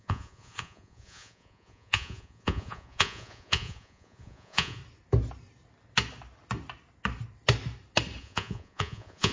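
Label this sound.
dough shaping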